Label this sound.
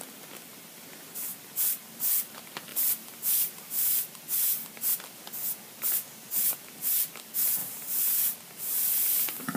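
airbrush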